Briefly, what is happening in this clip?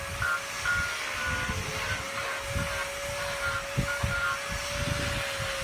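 Electric angle grinder fitted with a cylindrical sanding drum, its motor running with a steady whine while the drum sands a turned wooden vase with a scratchy hiss.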